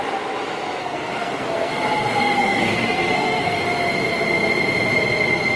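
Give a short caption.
Keisei 3000 series electric train pulling into the station and braking: the whine of its Toyo IGBT-VVVF inverter and traction motors falls steadily in pitch as it slows, over wheel and rail noise.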